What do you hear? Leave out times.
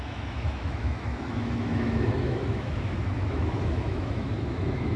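Electric tram, a CAF Urbos low-floor unit, passing close by.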